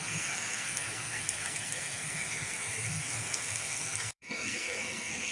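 Water at a rolling boil in a large aluminium pot on a gas stove, and sliced onions frying in oil: a faint, steady hiss of bubbling and sizzling with a few tiny pops.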